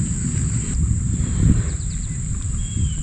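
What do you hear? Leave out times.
A hooked smallmouth bass splashing at the surface beside a kayak as it is reeled in and lifted out of the water.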